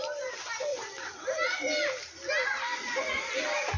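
Several children's voices chattering and calling out at once, overlapping, with no clear words.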